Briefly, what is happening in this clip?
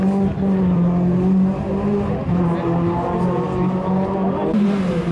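A rally car's engine revving hard on a closed stage, the revs climbing and dropping again and again as it changes gear and lifts off for corners.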